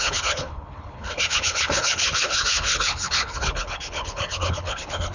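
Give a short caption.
220-grit sandpaper worked by hand in quick back-and-forth strokes over dried spackle filler on a foam model-airplane wing, knocking the filler down smooth.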